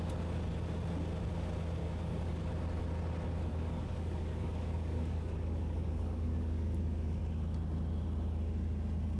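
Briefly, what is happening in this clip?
Beechcraft Bonanza V35's flat-six piston engine and propeller running at low power after landing, heard from inside the cabin as a steady low drone.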